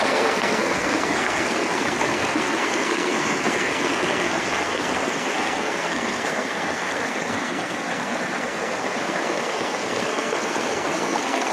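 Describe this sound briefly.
A small river flowing and babbling over rocks: a steady, even rush of water.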